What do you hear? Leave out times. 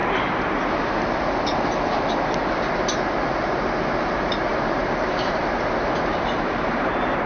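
Steady airliner cabin noise in flight: an even rush of airflow and engine noise that holds at one level throughout.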